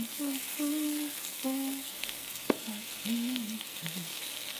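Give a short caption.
Breaded trout fillets frying in hot oil in a nonstick skillet, with a steady high sizzle.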